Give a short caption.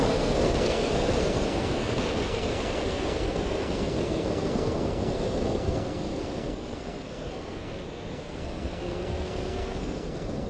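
Heavy wind rush over a helmet-mounted camera on a Honda CBR600 motorcycle at road speed. Underneath, the inline-four engine rises in pitch several times as it pulls through the gears.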